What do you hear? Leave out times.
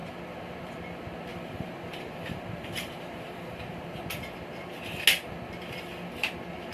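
A handful of sharp plastic-and-metal clicks and taps as a light aluminium tripod's clamps and center column are handled.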